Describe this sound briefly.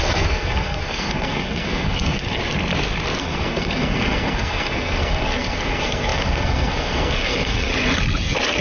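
Wind rumbling on a GoPro's microphone as a mountain bike rolls fast over grass, with tyre noise and scattered clicks and rattles from the bike.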